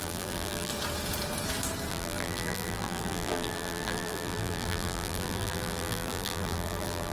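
Hot oil sizzling steadily with fried fermented black beans as they are poured and scraped from a small frying pan into a bowl. A few short clicks come from the pan and spatula knocking the bowl's rim.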